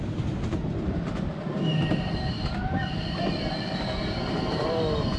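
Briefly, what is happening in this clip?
Miniature ride-on railway train running along its track: a steady rumble of the wheels.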